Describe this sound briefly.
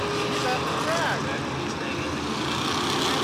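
Modified race cars' engines running at racing speed around an oval track, a loud, continuous engine sound that swells a little as the pack comes past, heard from the grandstand with indistinct spectator voices mixed in.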